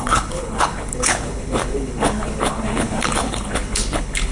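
Chewing a mouthful of raw cucumber with steamed egg: irregular crisp crunches, several a second.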